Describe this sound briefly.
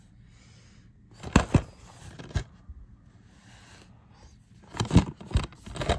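Handling noise from a portable DVD player being set up: sharp plastic clicks and taps with short bouts of scraping and rustling between them, about a dozen events with quiet gaps.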